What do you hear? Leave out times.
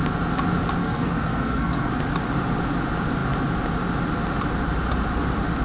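Sparse typing and clicking on a computer keyboard and mouse, single taps and short clusters of keystrokes, over a steady low hum.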